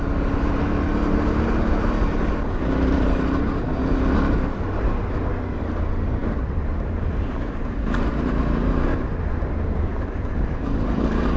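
Yamaha Ténéré 700's parallel-twin engine running steadily under way on a gravel track, its pitch shifting a little with the throttle, over rushing wind and tyre noise on the mount-camera microphone.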